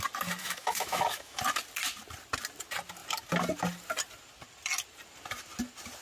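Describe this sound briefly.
Repeated sharp knocks of a tool striking wood or bamboo.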